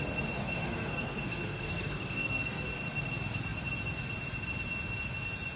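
Steady high-pitched insect drone, one unbroken tone with fainter overtones above it, dipping briefly in pitch near the end, over a low rumbling background noise.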